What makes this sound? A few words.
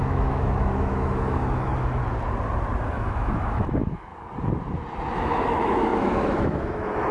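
jet airliner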